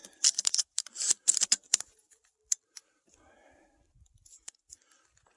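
Footsteps crunching in snow: dense crisp crunches in the first two seconds, then a few scattered clicks.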